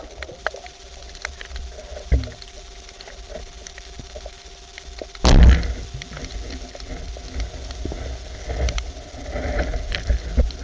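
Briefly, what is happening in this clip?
Underwater camera audio while a speargun is carried over a reef: muffled low rumbling and bumping of water movement, with a faint steady hum. Several sharp knocks stand out.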